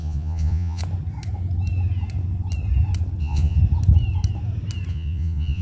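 Jump rope slapping a concrete sidewalk as someone skips, about two to three slaps a second, stopping shortly before the end. A bird chirps repeatedly in the background from about one and a half seconds in.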